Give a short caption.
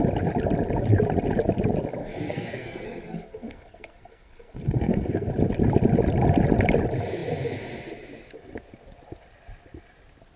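A scuba diver breathing through a regulator underwater.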